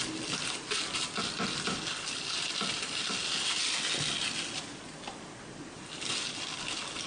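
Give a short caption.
Thin disposable plastic glove crinkling as a hand spreads rice and handles seasoned fish-cake strips on dried seaweed sheets.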